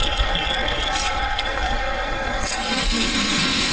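Liquid-fuel backpacking stove burning just after lighting: a soft sputtering hiss from the yellow priming flame, with a few light clicks. About three seconds in, a steady, louder hiss with a low rumble sets in as the burner catches and burns blue under pressure.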